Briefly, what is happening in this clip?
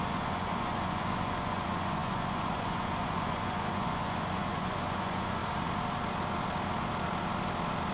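Briggs & Stratton Intek single-cylinder engine on a Craftsman riding mower running steadily at full throttle during a charging-system test.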